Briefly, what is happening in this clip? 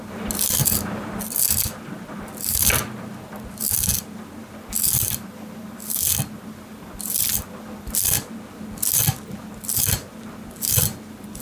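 Chef's knife scoring the skin of raw duck breasts on a bamboo cutting board.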